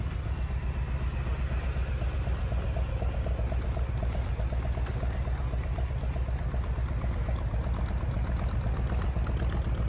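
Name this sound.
motorcycle engine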